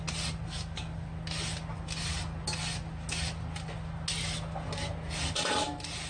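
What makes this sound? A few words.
vegetable peeler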